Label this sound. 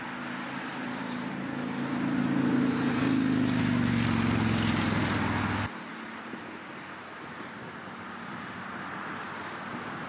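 vehicle engine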